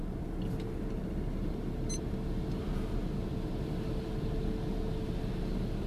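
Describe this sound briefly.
Automatic tunnel car wash heard from inside the car: a steady low rumble of the wash machinery and the car.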